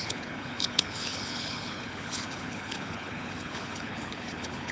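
Uno cards being handled: a few scattered light clicks and taps, the sharpest about a second in, over a steady low background hum.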